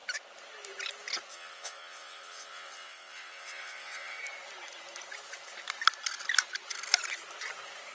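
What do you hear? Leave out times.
Close handling noises of a handmade clock being assembled on a table: an irregular run of small scratches, taps and clicks.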